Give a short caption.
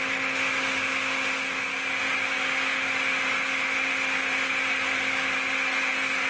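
Five-axis CNC milling machine's spindle running at a constant speed while a small end mill takes a Z-level finishing pass in a metal workpiece: a steady whine over a hiss.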